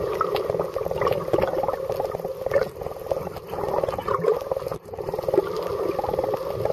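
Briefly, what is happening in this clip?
Muffled underwater noise picked up by a submerged camera: a steady, dense rumble with fine crackling throughout.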